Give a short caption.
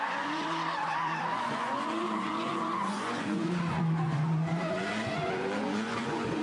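Drift car's engine revving up and down.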